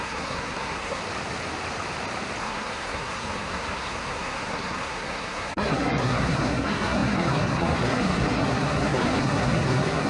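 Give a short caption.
Rushing water of a jungle stream pouring over rock cascades, a steady rush.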